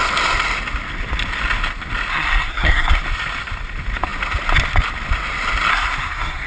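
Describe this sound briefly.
Skis scraping and carving on hard-packed groomed snow, a steady hiss with a few sharp knocks along the way.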